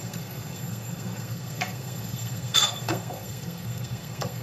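Wooden spatula stirring chicken gizzards and onions in a nonstick frying pan while they fry, with a few sharp knocks of the spatula against the pan, the loudest a little before three seconds in, over a steady low hum.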